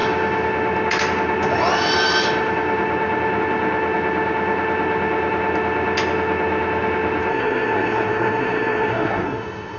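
TOS SN71C engine lathe running, a steady gear whine from its drive, with a brief rising whir about one and a half seconds in and a few sharp clicks of its controls. About nine seconds in it winds down, the whine falling in pitch as the machine stops.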